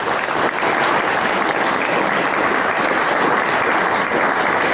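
An audience applauding: dense, even clapping from many hands.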